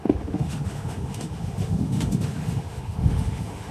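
Low, muffled thuds and shuffling of footsteps moving through deep snow, with handling noise on the recording phone.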